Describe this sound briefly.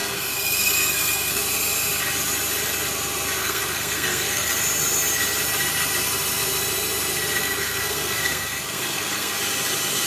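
Bandsaw with a narrow blade running steadily while it cuts a curved line through a small ash log: an even motor and blade hum with the hiss of the blade in the wood.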